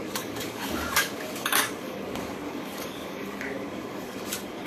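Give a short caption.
Scattered light clinks and knocks of steel kitchenware: a spoon and small containers being handled and set down.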